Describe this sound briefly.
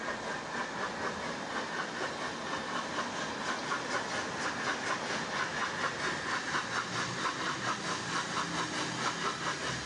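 NGG16 Beyer-Garratt steam locomotive No. 87 working a train, its exhaust beating in an even rhythm over a steady steam hiss.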